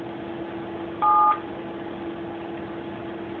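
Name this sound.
switchpod buttons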